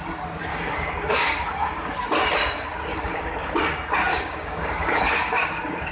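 Passenger train coaches rolling slowly past, their wheels knocking over rail joints at an uneven pace over a steady low rumble, with a few short high squeaks from the wheels.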